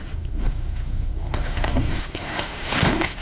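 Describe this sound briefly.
Handling noise from a handheld camera being moved around: many short clicks, rubs and scrapes against the device, with some bumps.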